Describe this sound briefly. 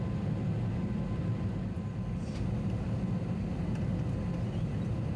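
Steady low cabin hum of an Airbus A320neo on the ground during pushback, with a thin steady whistle-like tone over it and a few faint ticks.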